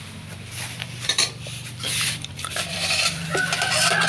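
Metal spoon scraping and tapping against a steel plate as cooked rice is dished out, a scatter of light clinks and clicks.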